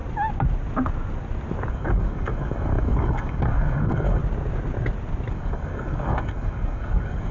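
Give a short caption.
Scattered clicks, knocks and rustles of handling inside a small aircraft's cabin, over a steady low rumble; the engine is not running.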